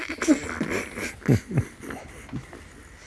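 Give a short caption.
Soft, breathy laughter.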